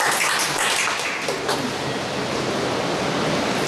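Scattered clapping from a seated audience, a quick run of sharp claps that thins out and stops within about two seconds, leaving a steady hiss of the hall.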